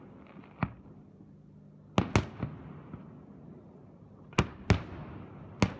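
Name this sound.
fireworks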